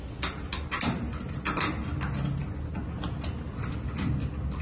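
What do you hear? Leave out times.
Irregular small metallic clicks and knocks of a hex key turning the screws of a steel clamp fixture, with a plastic steam iron being seated against the clamp.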